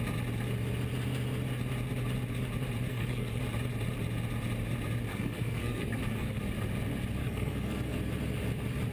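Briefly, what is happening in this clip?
Bomber-class dirt track stock car's V8 engine heard from inside the cockpit, loud throughout.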